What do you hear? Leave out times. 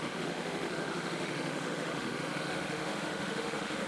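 2007 Harley-Davidson Night Rod Special's liquid-cooled Revolution V-twin idling steadily.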